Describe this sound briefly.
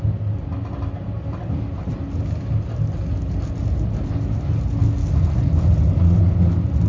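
Tram running, heard from inside the car: a steady low rumble of the wheels on the rails and the running gear.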